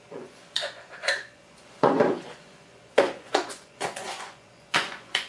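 Short clinks and knocks of small jars, lids and a plastic tub being picked up, handled and set down on a kitchen counter, about eight in all.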